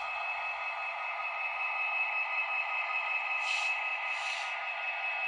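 HO-scale Metra MP36PH-3S model locomotive's onboard sound decoder playing a steady diesel idle through its tiny speaker, thin with no bass. Two short hisses come about three and a half seconds in.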